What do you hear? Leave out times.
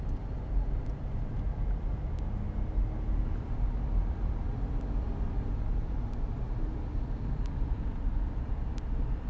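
Car cabin noise while driving, a steady low rumble of engine and tyres on a wet road.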